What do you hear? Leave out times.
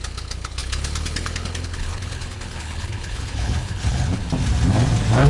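A car engine idling with a steady low pulse.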